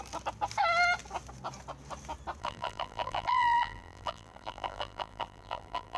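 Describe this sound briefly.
Chickens clucking and cackling: runs of quick clucks that build into a loud drawn-out squawk, repeated several times.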